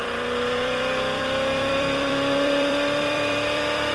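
Bedini SSG hard-drive rotor with neodymium magnets, pulsing its coils into a Slayer exciter coil: a steady electrical hum-whine that rises slowly in pitch as the rotor speeds up.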